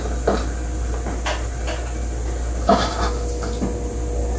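A few soft clicks and taps of hands picking sliced onion and rosemary from a small bowl and laying them on the meat, the loudest about three seconds in, over a low steady hum.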